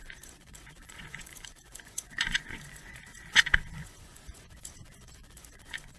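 Underwater sound heard through a Waterwolf fishing camera's housing: a constant crackle of small clicks with a faint steady whistle, and two brief louder rattles of clicks and knocks about two and a half and three and a half seconds in.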